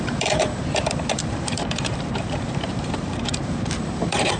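Irregular small metal clicks and clinks of pliers working gold-coloured standoffs loose on an LED video-wall module's sheet-metal box, with a sharper clack a little past four seconds in.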